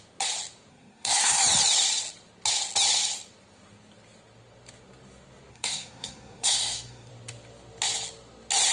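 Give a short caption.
INGCO 500-watt corded electric drill running free, switched on in many short trigger blips that spin the motor up and let it wind down.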